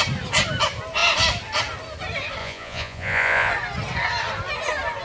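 A flock of magpie geese honking, with many short calls overlapping in quick succession and a fuller call about three seconds in.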